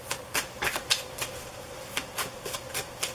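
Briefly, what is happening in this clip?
A deck of tarot cards being shuffled between the hands.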